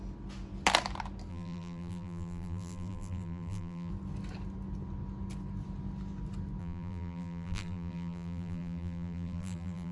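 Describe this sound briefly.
Small plastic and clay toys being handled and set down on artificial grass: scattered light clicks and taps.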